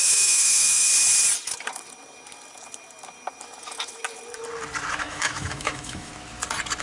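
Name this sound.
air blower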